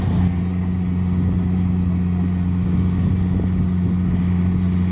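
Plow cat's diesel engine running steadily under load as it plows poly gas pipe into the ground: a constant low drone.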